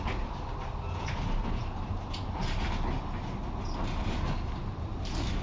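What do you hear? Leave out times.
Steady low rumble of a steam train's passenger carriage in motion, heard from inside the coach, with scattered clicks and creaks from the carriage body.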